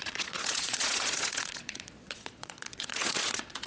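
Thin clear plastic protective film being peeled off a computer screen, crinkling and crackling. It comes in two spells, the first about half a second in and the second near three seconds.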